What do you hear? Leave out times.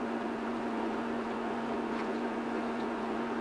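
Warm beef broth and stout trickling from a saucepan into a foil roasting pan around the meat and onions, a soft steady pouring noise over a constant electrical hum.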